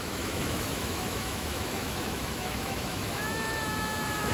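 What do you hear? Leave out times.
A torrent of water from a staged flash flood surges and crashes across a street set, making a steady rushing noise.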